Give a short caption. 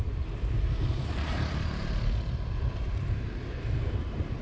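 Steady low rumble of wind buffeting the microphone and road noise from a moving bike.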